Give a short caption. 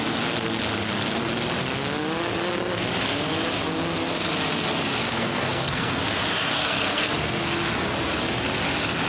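Several demolition-derby farm trucks' engines revving up and down again and again, their pitch rising and falling, over tyre and crowd noise, with a few bangs from the trucks colliding.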